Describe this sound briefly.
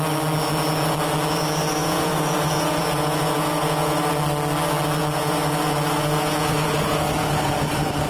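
Camera drone's propellers and motors humming steadily.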